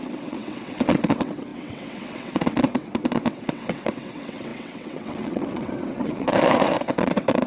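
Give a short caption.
Fireworks display: a dense run of pops and bangs from bursting shells.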